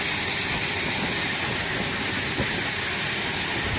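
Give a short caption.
A-10 Thunderbolt II's General Electric TF34 turbofan engines running on the ground: a steady loud hiss with faint whining tones, its character changing abruptly a few times.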